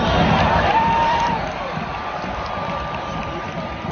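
Stadium crowd at a soccer match: a steady din of many voices, with raised shouts in the first two seconds that then ease off a little.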